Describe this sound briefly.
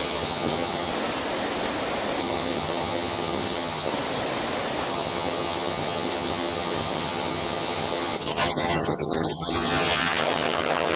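Steady hiss of rain falling on floodwater.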